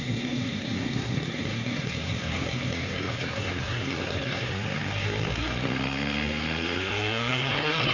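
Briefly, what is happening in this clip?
Handheld gas detector buzzing at a water heater's draft hood.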